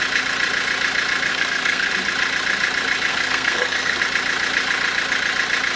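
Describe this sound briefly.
Sawmill engine running steadily at an even pace.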